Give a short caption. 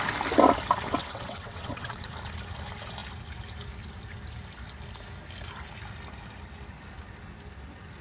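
Flush of a 1946 Royal Doulton 'Ribble' ceramic P-trap WC pan fed by a flush pipe: a couple of short knocks.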